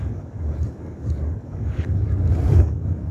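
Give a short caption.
Open fire burning in a building's doorway, crackling and popping over a low steady rumble.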